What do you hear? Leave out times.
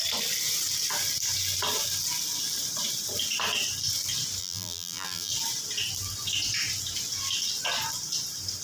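Sliced onions sizzling in hot oil: a steady high hiss with scattered crackles and pops.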